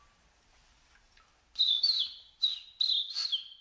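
A small bird chirping: about five short, high calls that each slur downward, in the second half. A flute note dies away at the very start.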